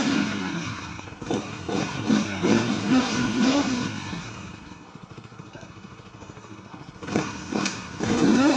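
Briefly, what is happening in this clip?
Bajaj Pulsar NS200's single-cylinder engine revved in a series of throttle blips, the pitch rising and falling each time.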